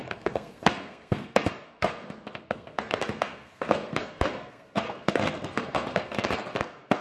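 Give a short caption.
Firecrackers going off on a road.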